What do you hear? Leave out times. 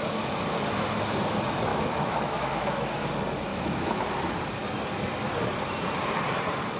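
A steady drone of idling engines and machinery.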